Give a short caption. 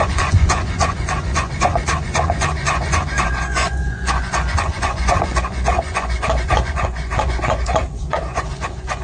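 Chef's knife chopping fresh dill on a wooden cutting board.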